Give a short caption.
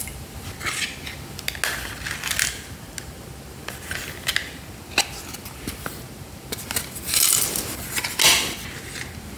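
A series of short handling noises: zippers on silicone coin purses being opened and craft add-ins such as foam beads and glitter shapes being tipped into glass dishes.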